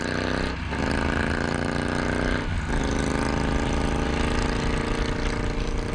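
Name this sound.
motorcycle engine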